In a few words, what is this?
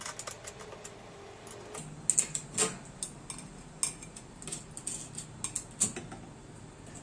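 spanner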